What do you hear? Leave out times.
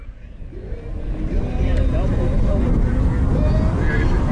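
Indistinct voices of people talking, over a steady low rumble.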